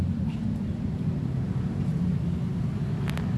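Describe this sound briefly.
Steady low rumble of background noise.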